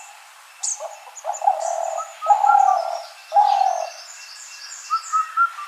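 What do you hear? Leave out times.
Several birds calling: a repeated low two-note call, with shorter higher notes and quick high chirps and twitters among them.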